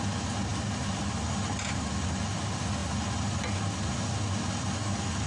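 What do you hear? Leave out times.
Wooden spoon stirring chicken in coconut-milk sauce in a stainless steel pot, knocking lightly against the pot a couple of times, over a steady low mechanical hum.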